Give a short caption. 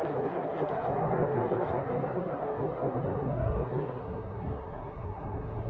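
Jet engines of a Boeing 777-300 taxiing at low power.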